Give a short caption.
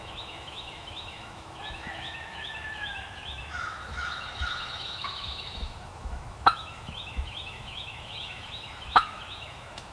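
Wild turkey gobblers gobbling hard at dawn. A few separate gobbles come early.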